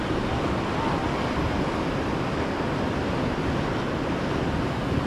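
Steady wind rumble on the microphone, with lake water washing against the breakwall rocks.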